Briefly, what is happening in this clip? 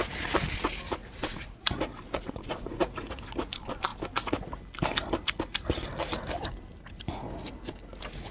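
Close-miked chewing and biting of glazed grilled barbecue skewers.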